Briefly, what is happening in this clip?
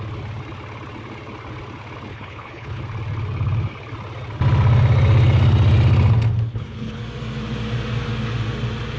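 Single-cylinder four-stroke engine of a 2021 Beta 430 fuel-injected dirt bike idling steadily on its own from a cold start, throttle untouched, while it warms up and the stepper motor adapts the idle air.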